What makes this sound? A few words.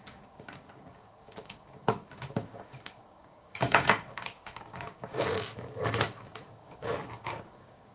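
plastic toy pieces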